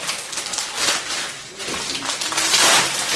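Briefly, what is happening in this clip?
Clear plastic foil packaging crinkling and rustling in irregular bursts as hands pull a magazine bag open.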